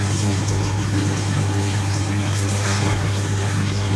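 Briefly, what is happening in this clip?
Aquarium water bubbling steadily from an air-bubble curtain, over a steady low hum from the tank's pump.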